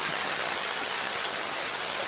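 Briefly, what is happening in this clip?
Steady, dense splashing of a great mass of pond fish thrashing at the water surface in a feeding frenzy, a continuous rain-like churning of water.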